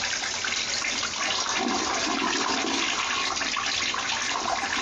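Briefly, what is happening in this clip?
Older-style 6-litre toilet flushing.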